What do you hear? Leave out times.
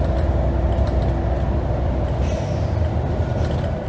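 Scania N94UD double-decker bus's diesel engine running steadily under way, heard from inside on the upper deck, with interior rattles and clicks.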